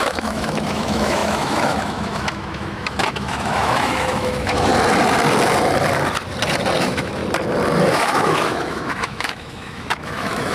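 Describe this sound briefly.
Skateboard wheels rolling over rough concrete, a steady rumble that swells and eases as the riders carve up and down the banks, with a few sharp clacks of the board.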